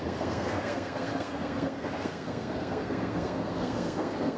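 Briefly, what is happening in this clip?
BNSF double-stack intermodal freight train's well cars rolling past close by: a loud, steady rumble of steel wheels on rail with occasional clicks.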